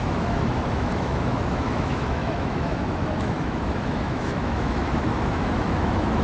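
Steady street traffic noise from cars driving through a city intersection, a continuous low rumble with no single event standing out.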